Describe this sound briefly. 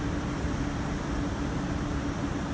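Steady drone of heavy machinery in a steel wire-rod mill: an even rushing noise with a constant hum under it.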